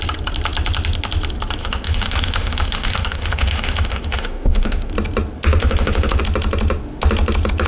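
Typing on a Filco Majestouch 2 tenkeyless mechanical keyboard with lubed, stickered 67 g Cherry MX Clear tactile switches, lubed Costar stabilizers and PBT keycaps: a rapid, steady clatter of keystrokes. It grows louder and denser from about five and a half seconds in, with a brief pause shortly before the end.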